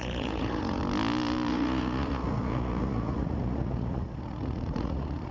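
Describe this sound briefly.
Motocross dirt bike engine, heard close up from the rider's own bike, revving up and falling back again and again as the throttle is opened and closed through the track's jumps and turns.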